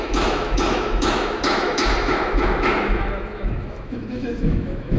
Power Station of Art, Shanghai - Production exhibition wall
Construction workers are arranged exhibition, the third floor, The museum exhibition is arranged, Binaural recording, Zoom H6+ Soundman OKM II (Power Station of Art 20131127-4)
Huangpu, Shanghai, China